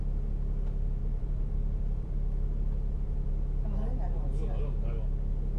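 Double-decker bus's diesel engine idling steadily while stopped, heard from on board. A voice is heard briefly about four to five seconds in.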